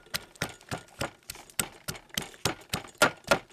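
Wooden pestle pounding garlic cloves in a clay mortar: a steady run of sharp thuds, about three to four strokes a second, the hardest few coming a little after three seconds in.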